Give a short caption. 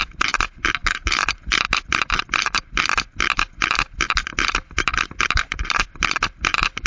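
Harness-mounted GoPro rattling in its mount as an Alaskan Malamute walks.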